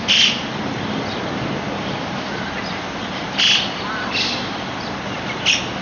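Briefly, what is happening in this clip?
White-cheeked starlings calling.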